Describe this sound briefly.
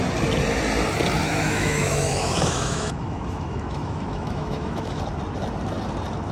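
City street traffic noise.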